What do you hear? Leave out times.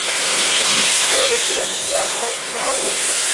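C11 190 tank steam locomotive hissing steam as it creeps onto a turntable.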